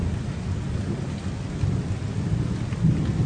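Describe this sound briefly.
Thunder rolling.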